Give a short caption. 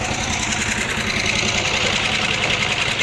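Small engine of a portable drum concrete mixer running steadily with a fast, even chug.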